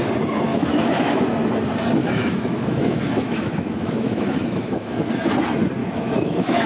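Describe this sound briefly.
Double-stack container well cars of a long freight train rolling past close by: a steady rumble and clatter of steel wheels on rail, broken by frequent sharp clicks and clanks.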